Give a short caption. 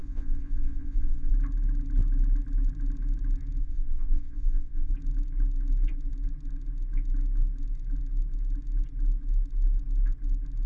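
Small boat outboard motor running steadily, a constant low rumble with a steady hum.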